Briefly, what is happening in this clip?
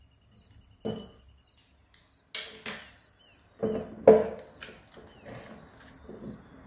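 A plastic spoon stirring thick, wet slime in a ceramic bowl: irregular squelches mixed with scrapes and knocks of the spoon against the bowl.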